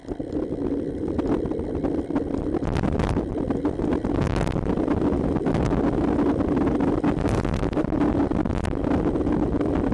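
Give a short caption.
Wind rushing over the microphone of a camera mounted on a moving road bicycle, a steady loud rush with road rumble, broken by scattered knocks and rattles from the bike.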